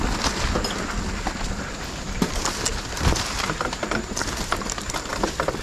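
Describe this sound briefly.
A Specialized Stumpjumper Evo Pro mountain bike ridden along a dirt trail: the tyres rolling over the ground and the bike rattling and clicking over rough spots. Wind rushes on the microphone throughout.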